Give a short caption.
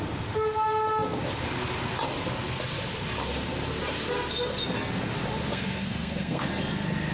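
Sauce and chopped vegetables sizzling in a steel wok while a steel ladle stirs and scrapes them, with scattered clicks of the ladle on the pan. A short horn toot.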